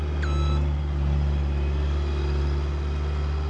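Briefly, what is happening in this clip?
Bobcat S185 skid-steer loader's diesel engine running steadily while the machine works and drives off.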